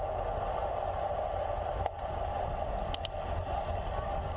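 Wind rushing over the microphone of a camera mounted on the handlebars of a moving road bike, with steady tyre and road noise underneath. There are two faint clicks a little after three seconds in.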